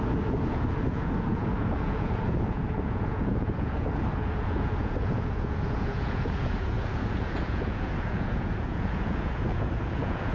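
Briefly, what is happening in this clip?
Steady road and wind noise of a car in motion, with a faint engine hum that drifts slowly in pitch.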